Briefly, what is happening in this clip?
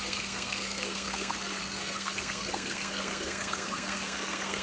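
Small stone waterfall steadily splashing and trickling into a koi pond, under a steady low hum.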